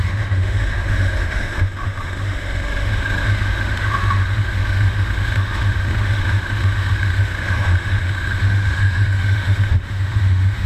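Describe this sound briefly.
Racing kart engine heard on board at race pace, running continuously, with its level wavering as the throttle opens and closes through the corners.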